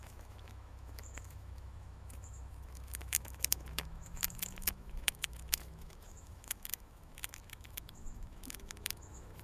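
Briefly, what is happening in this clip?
Chipmunk chewing sunflower seed kernels from a hand, close up: quick clusters of small crisp crunching clicks with short pauses between them, over a low steady rumble.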